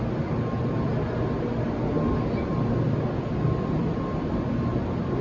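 Doctor Yellow 923-series Shinkansen inspection train moving slowly along the platform: a steady, even rumble from the passing cars, with a faint intermittent high tone.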